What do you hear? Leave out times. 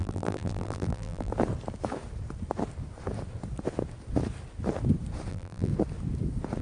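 Footsteps of boots trudging through deep fresh snow, a steady series of soft steps at walking pace.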